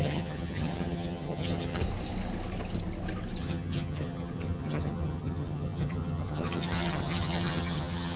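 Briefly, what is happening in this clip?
Skiff's outboard motor running steadily at slow trolling speed, a low even hum, under wind and water noise with a few light clicks.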